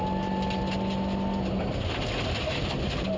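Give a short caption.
Rally car engine under hard acceleration on a gravel road, heard inside the cabin: its pitch climbs through each gear and drops at each shift, over a steady rush of tyre and gravel noise.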